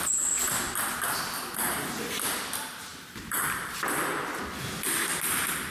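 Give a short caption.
Table tennis ball clicking off bats and the table over and over through rallies, in a hall with some echo. Voices can be heard in the background.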